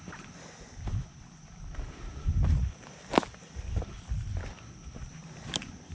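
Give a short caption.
Footsteps through grass and handling noise as an angler works a baitcasting rod and reel along a pond bank, with scattered sharp clicks and a few low knocks. A steady high-pitched hum runs underneath.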